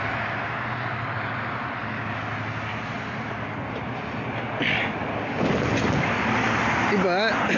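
Steady roadside traffic noise from passing vehicles, with a man's voice starting near the end.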